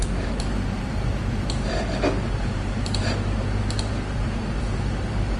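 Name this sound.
computer mouse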